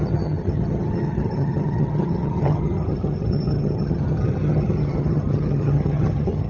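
Steady street traffic noise with a low rumble, and one sharp knock a little over two seconds in.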